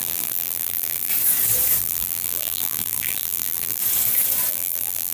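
Paneer tikka skewers sizzling steadily in butter on a hot nonstick tawa over medium flame, with a light knock near the start and a few small taps as they are handled.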